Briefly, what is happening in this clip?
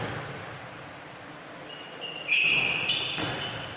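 A basketball thumping on a hardwood gym floor a few times.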